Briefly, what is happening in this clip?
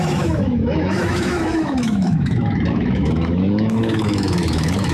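Motorcycle engines revving as a line of bikes rides slowly past, the pitch rising and falling again and again, over the noise of a clapping crowd.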